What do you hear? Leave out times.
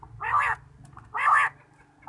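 Quail (batair) calling: two longer, lower notes.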